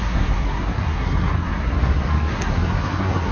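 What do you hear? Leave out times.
Road traffic noise heard while cycling: cars and other motor vehicles running past.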